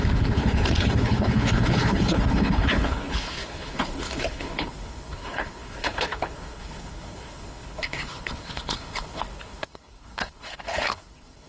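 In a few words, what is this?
scooter engine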